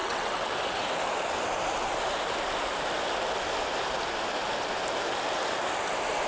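Steady wash of small lake waves lapping against a concrete shore.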